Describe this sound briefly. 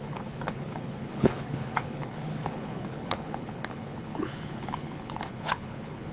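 Scattered light clicks and knocks from a Crosman M4-177 pump air rifle being handled.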